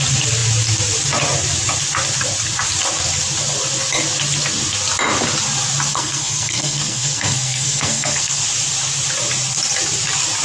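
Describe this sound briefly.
Oil sizzling in a nonstick pot while fried chicken koftas are lifted out with a slotted metal spoon, which scrapes and clinks against the pot and the glass bowl again and again.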